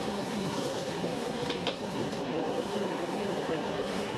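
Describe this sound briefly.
Metal cooking utensils stirring and clinking against woks and pots in a Chinese-restaurant kitchen, with a few sharp knocks, over a steady rush of kitchen noise.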